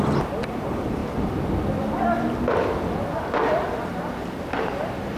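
Voices of people talking, broken up and not close, with a few sharp knocks or clicks scattered among them.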